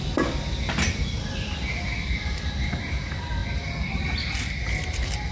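One sharp knock, like something hard struck or set down, about three-quarters of half a second in, then a lighter click and a few faint clicks near the end, over a low steady background rumble.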